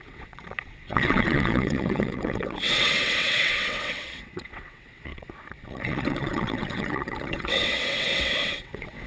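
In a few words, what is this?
scuba regulator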